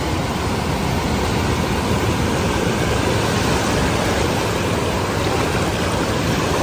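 Small sea waves breaking and washing in over the sandy shallows at the shoreline: a steady rushing noise of surf.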